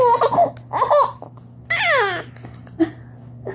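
Baby laughing and babbling in three short high-pitched bursts, the last a falling squeal about one and a half seconds in.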